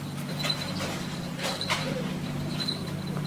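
Footsteps on a concrete path, about one step a second, over a steady low mechanical hum. Short high chirps sound several times.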